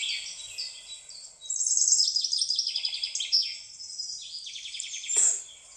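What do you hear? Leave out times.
Birds chirping and twittering in quick trills, several overlapping calls coming and going in clusters.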